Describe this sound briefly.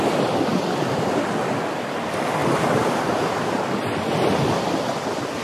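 Recorded rain ambience.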